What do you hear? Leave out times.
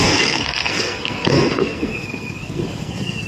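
Aerial fireworks going off.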